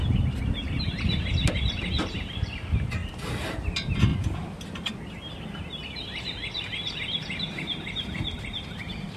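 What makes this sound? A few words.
bird, hand tools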